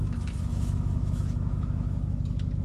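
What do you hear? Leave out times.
Ram pickup's Hemi V8 running at low speed while towing a camper trailer.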